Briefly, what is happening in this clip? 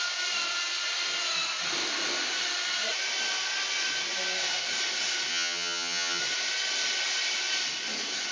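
Steady mechanical whine and hiss of site machinery, with several high tones that drift slowly up and down in pitch.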